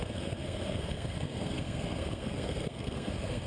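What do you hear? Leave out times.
Honda VFR800 motorcycle cruising at road speed: a steady rush of wind and road noise on a camera mounted low by the front wheel, with the engine running underneath.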